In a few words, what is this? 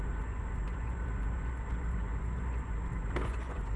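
truck engine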